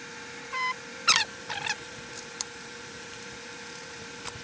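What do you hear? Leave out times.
A small hand ratchet and loose metal hardware handled on an aluminium plate while a voltage regulator/rectifier is bolted on. There are scattered clicks and metallic clinks.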